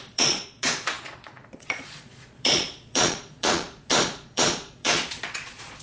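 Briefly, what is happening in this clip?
A hammer strikes a chisel against old ceramic backsplash tile to chip it off the wall.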